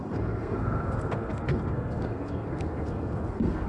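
Steady rushing background noise on an open fishing boat out on the water, broken by two sharp knocks on the boat, the louder one near the end. A few faint high chirps come in around the middle.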